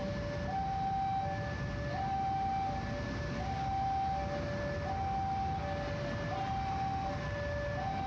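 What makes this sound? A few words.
crossing alarm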